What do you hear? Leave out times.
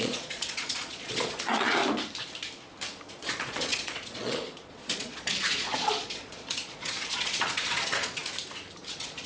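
A group of dogs playing, their claws clicking and scrabbling on a hard, slick floor.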